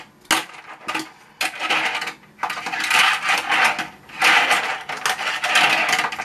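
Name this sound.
fingerboard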